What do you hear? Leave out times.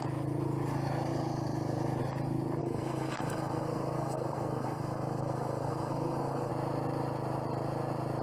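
Quad (ATV) engine idling steadily.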